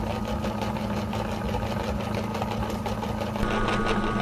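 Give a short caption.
Meat grinder running with a steady mechanical hum as soft jelly and slime are forced through its plate. The level jumps up and down abruptly several times.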